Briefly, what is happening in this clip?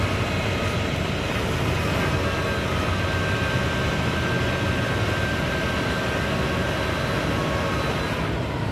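International 7500 crane truck's diesel engine running steadily with its crane raised, with a steady whine of several high tones over the engine.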